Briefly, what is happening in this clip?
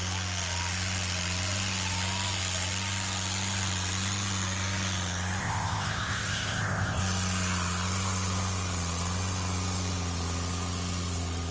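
Tractor diesel engine running steady and heavy under load as it pulls a harrow (tavia) through loose dirt, with crowd voices calling out over it.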